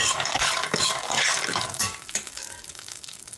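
Almonds and pistachios being stirred in a stainless-steel pan, frying in a little desi ghee: a dense clatter of nuts scraping and knocking on the metal for about two seconds, then softer scattered clicks.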